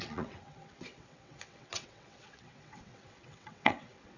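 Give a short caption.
Kitchen handling sounds: a handful of separate sharp clicks and knocks as a spoon, a ceramic mixing bowl and a roll of cling film are handled and set down on a table.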